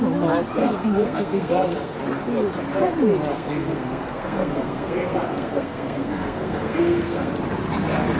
Orvieto, chiacchiere di fronte al duomo
Sundown gives the facade of Orvieto dome its final splendour. People get together at aperetivo time to chatter and look at this bewildering beauty.